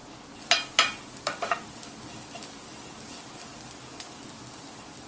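Small dried anchovies being stir-fried in a nonstick frying pan with a silicone spatula: a light, steady sizzle and scrape of the stirring, with a quick run of five or six sharp taps of the spatula against the pan about half a second in, and another single tap later.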